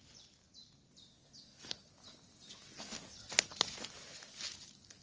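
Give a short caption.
A tent stake being planted in the ground, heard as a few sharp clicks and knocks.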